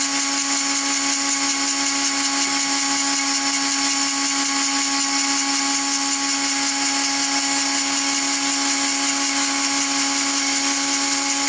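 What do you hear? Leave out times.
Dremel-type rotary tool driving a belt-driven home-made tool post grinder spindle on a 7x mini lathe, running at a steady whine without a break while a small grinding point in the spindle grinds the lathe's chuck jaws.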